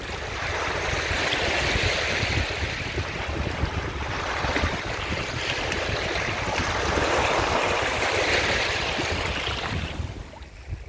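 Small waves washing up a sand beach: two long swells of rushing surf, with wind rumbling on the microphone underneath. The surf noise falls away near the end.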